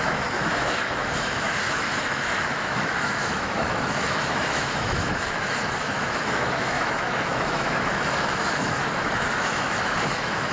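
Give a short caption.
Volvo A25D articulated dump truck driving on a gravel quarry haul road: a steady diesel engine drone mixed with tyre and gravel noise, holding an even level with no breaks.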